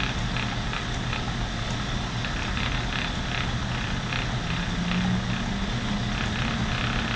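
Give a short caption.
Lendrum spinning wheel running fast on its small high-speed flyer while fine yarn is spun.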